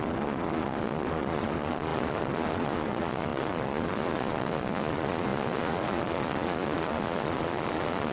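Factory Five Cobra race car at speed, heard onboard: loud, steady engine noise blended with heavy wind on the microphone, with little distinct pitch.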